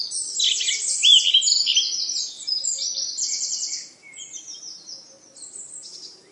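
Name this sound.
songbird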